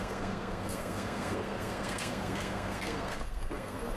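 Steady low hum and hiss of the room, with scattered light clicks and rustles; a thin high whine comes in near the end.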